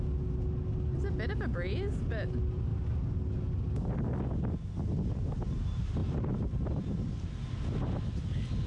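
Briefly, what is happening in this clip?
Steady low rumble of a ferry underway heard from its open deck, with wind buffeting the microphone.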